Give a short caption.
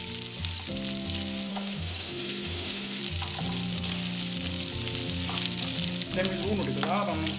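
Sliced onions frying in hot oil in a non-stick pan, a steady sizzle, stirred with a wooden spoon.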